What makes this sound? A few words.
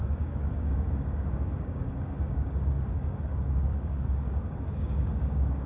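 sigh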